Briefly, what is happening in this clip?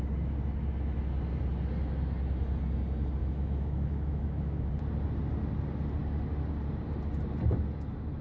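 Steady low rumble of a car driving at speed, heard from inside the cabin: engine and tyre noise on the road.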